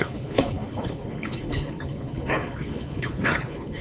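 Scattered crisp crackles and clicks from KFC fried chicken's crunchy breaded coating as it is torn apart by hand, about nine of them, irregular.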